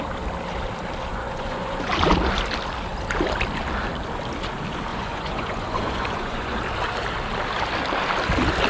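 Kayak moving down a shallow, rocky river: water rushes and laps steadily around the hull, with wind on the microphone and paddle splashes now and then, the loudest about two seconds in.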